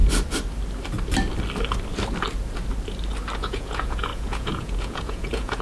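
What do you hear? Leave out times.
Close-miked chewing of oven-baked chicken-and-vegetable spring rolls: soft wet smacks and light crunches, no longer very crisp.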